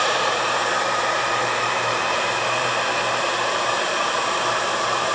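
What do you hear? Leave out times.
Handheld hair dryer running on its cool setting, a steady rush of air blown across wet fluid acrylic paint on a canvas.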